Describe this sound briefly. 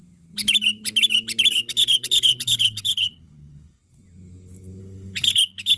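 Sooty-headed bulbul giving loud, harsh chattering calls.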